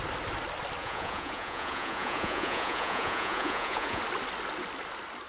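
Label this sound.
running water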